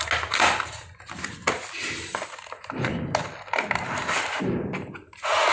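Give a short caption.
Cardboard earphone box being opened by hand.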